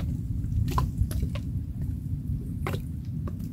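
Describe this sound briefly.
Small water sounds: scattered soft drips and light splashes over a steady low rumble.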